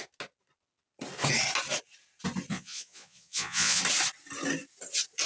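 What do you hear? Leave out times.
Hand tool clicking and scraping against the crimped metal clips of a radiator core header, prying them open to free the plastic top tank.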